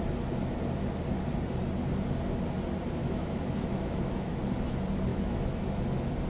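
A steady low mechanical hum, like a room air conditioner or fan, with a couple of faint light ticks.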